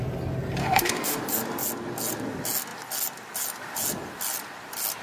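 Ratchet wrench clicking in quick, even strokes, about four to five clicks a second starting about a second in, as a 17 mm bolt on a front brake caliper is run in tight.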